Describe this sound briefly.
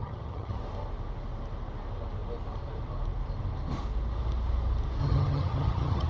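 Double-decker bus's Cummins L9 six-cylinder diesel engine heard from inside on the upper deck as the bus pulls away from a junction.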